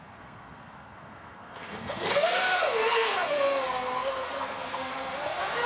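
Radio-controlled catamaran speedboat's motor at high speed, starting about two seconds in: its pitch rises, drops back and holds steady, then rises again near the end.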